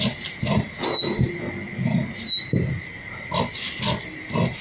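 Large tailor's shears cutting through paper pattern: a run of short snips, roughly two a second, a couple of them with a brief high squeak from the blades.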